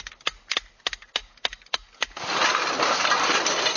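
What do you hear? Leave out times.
Canvas tent being pitched: quick runs of sharp knocks and clicks from metal tent poles and gear.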